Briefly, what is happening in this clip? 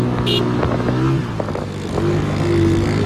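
Honda motorcycle's single-cylinder engine running at a steady speed on a sandy track, heard from the rider's seat.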